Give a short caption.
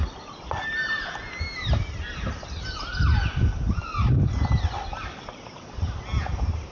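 Elk cows and calves chirping and mewing: many short high squeals that rise and fall, overlapping one another.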